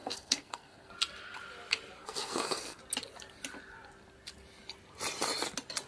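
Close-miked eating sounds: a man chewing a mouthful of rice and pork fat, with sharp mouth clicks and lip smacks and two longer wet, crunchy stretches about two and a half and five seconds in.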